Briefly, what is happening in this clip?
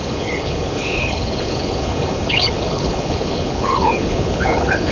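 Bush ambience: scattered short, high bird chirps over a low rumble.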